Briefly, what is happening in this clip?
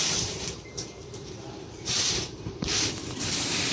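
Plastic packaging on wrapped bundles of clothing rustling and crinkling in short irregular bursts as it is handled.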